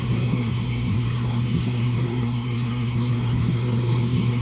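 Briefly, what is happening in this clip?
Common rail test bench driving a Denso HP0 diesel supply pump through a test run.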